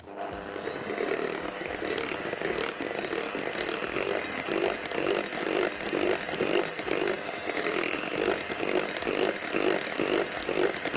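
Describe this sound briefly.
Electric hand mixer running, its beaters churning whipped cream through a batter in a glass bowl.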